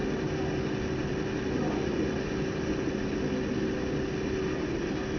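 Steady low hum and hiss of room background noise, with a few faint steady tones and no distinct events.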